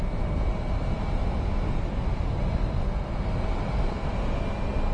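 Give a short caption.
Wind rumble on the camera's microphone while riding a 2018 Yamaha YZF-R3 at road speed, with the bike's parallel-twin engine running steadily underneath.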